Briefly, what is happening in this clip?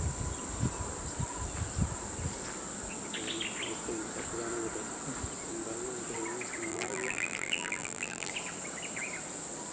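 Steady high-pitched drone of insects.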